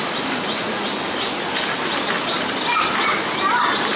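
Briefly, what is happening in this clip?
Outdoor ambience of birds chirping steadily.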